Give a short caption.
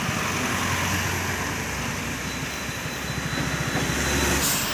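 Truck and other vehicle engines running close by in a heavy traffic jam.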